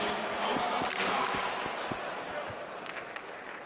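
Jai alai pelota striking the fronton's front wall and floor during a rally: a few sharp, echoing knocks, the sharpest about three and a half seconds in.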